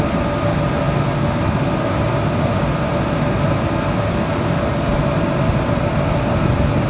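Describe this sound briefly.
Passenger train hauled by an electric locomotive, running steadily with a continuous rumble and faint steady whining tones.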